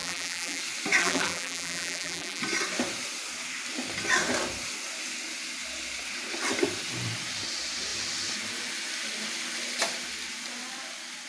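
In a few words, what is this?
frying pan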